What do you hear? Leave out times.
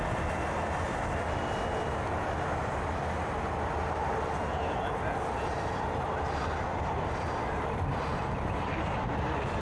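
Radio-controlled scale autogyro flying overhead, its small engine and propeller running with a steady drone under power.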